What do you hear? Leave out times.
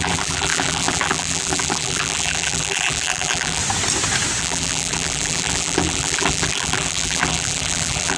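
Hands fitting a motorcycle's plastic side cover and driving its screw with a screwdriver: clusters of sharp clicks and scrapes over a steady hiss.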